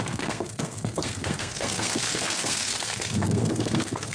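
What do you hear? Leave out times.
Firecrackers popping densely and without a break in the blaze of a burning wooden royal boat.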